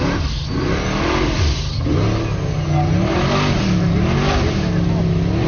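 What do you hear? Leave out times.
Formula Offroad buggy's engine revving hard in repeated surges, its pitch rising and falling as the paddle tyres dig up a steep dirt climb.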